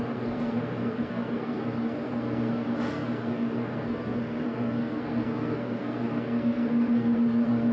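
General hydraulic elevator rising, heard from inside the cab: the pump motor hums steadily throughout, getting a little louder near the end, with a single brief click a little under three seconds in.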